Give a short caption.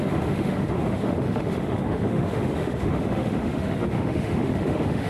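The motor of a chaldonka, a long wooden river boat, running steadily under way, with wind noise on the microphone.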